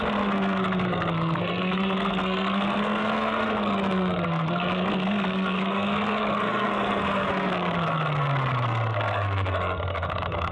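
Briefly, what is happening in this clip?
Go-kart engine heard onboard through a lap, its pitch rising as it accelerates and falling as it slows for corners several times.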